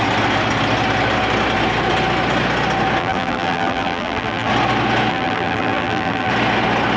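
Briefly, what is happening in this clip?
An engine idling steadily, growing gradually louder.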